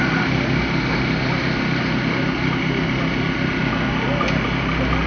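An engine running steadily with an even low drone, faint voices in the background.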